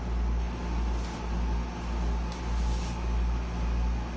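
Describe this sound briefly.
Air conditioner running on full blast.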